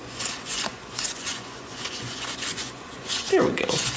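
Pokémon trading cards rustling and flicking softly against each other as a hand of cards is leafed through, with a few faint ticks. A brief vocal sound near the end is louder than the cards.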